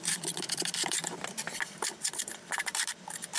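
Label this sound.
trowel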